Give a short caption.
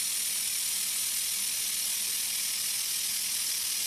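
Handheld laser welder with double wire feed running a bead along a 6 mm stainless steel joint.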